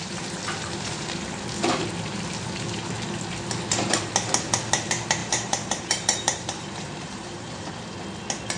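An egg frying in shallow oil in a wok, with a steady sizzle. From about four seconds in, a metal spatula scrapes and taps against the pan in quick strokes, about five a second, then starts again near the end.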